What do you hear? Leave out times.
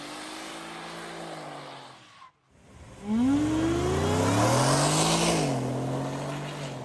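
Whipple-supercharged 5.0L V8 of a 2021 Ford F-150 revved hard again and again, its pitch sweeping up and falling back, while the tires spin and squeal on the asphalt.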